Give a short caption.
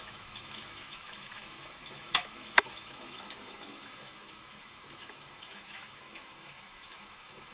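Kitchen tap running into a bowl of fresh butter in a steel sink while hands knead it, washing the buttermilk out of the butter. There are a few sharp knocks.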